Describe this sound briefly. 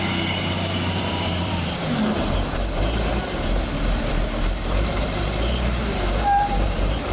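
Lonking CDM833N wheel loader's diesel engine running under load, its engine note rising and falling several times as it drives and lifts the bucket to dump sand into a dump truck.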